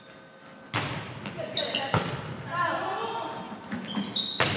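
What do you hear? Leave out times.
Volleyball being struck during a rally, sharp hits echoing around a large gym.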